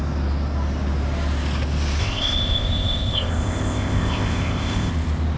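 Steady low drone of a Chao Phraya river boat's engine running under way, with water rushing along the hull. About two seconds in, one high whistle note rises and holds for about a second.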